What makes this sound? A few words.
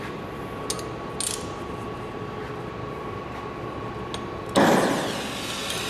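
welding torch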